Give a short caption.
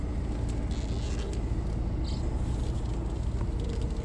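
Heavy-truck diesel engine running at low revs as the articulated truck is slowly edged into a tight parking spot: a steady low rumble.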